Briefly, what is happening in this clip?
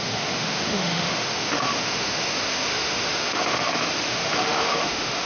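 Electric hand dryer starting up.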